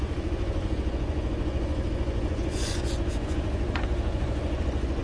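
Sailboat's inboard engine running steadily under way, a low pulsing drone.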